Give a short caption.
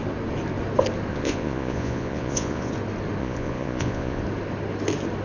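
Chewing a mouthful of raw long beans and onion: a few short, crisp crunches scattered among quieter chewing, over a steady low background hum.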